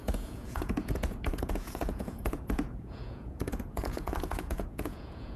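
Typing on a computer keyboard: rapid key clicks in quick runs, with a short lull near the middle.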